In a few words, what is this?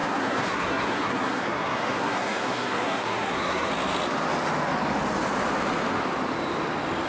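train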